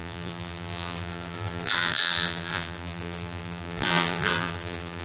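Sharp clicks and knocks of small kitchen containers being handled and set down: two quick ones about two seconds in, another pair around four seconds, and a softer one near the end.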